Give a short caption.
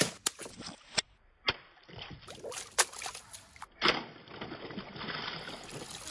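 Water sloshing and splashing in a plastic basin as toy vehicles are moved through and dipped into it, with several sharp splashes.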